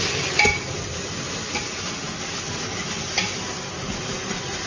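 Masala paste sizzling as it is spooned into hot oil and browned garlic in a pressure cooker, with a steady frying hiss and a few short clinks of the spoon against the dish.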